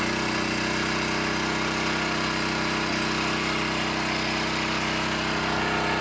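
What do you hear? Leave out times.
Barreto 912 walk-behind trencher's gasoline engine running steadily while the digging chain works.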